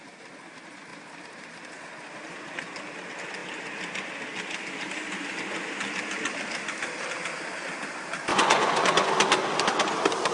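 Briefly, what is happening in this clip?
A 5-inch gauge ride-on miniature train running on its garden track, growing steadily louder as it comes closer.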